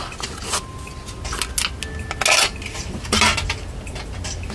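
Thin plastic wrap crinkling in a few short rustling bursts as it is pulled off a small plastic cup, the loudest about two and a half seconds in.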